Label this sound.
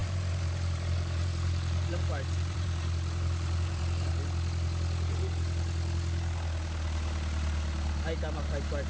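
engine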